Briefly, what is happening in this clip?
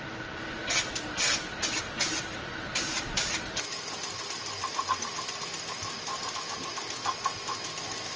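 Spray paint hissing onto a steel helmet. It starts with a few short bursts.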